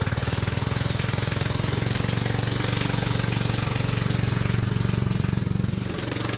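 Small scooter engine of a jet ski converted to ride on wheels, running at steady throttle with a fast, even pulse. Near the end it eases off and drops in pitch.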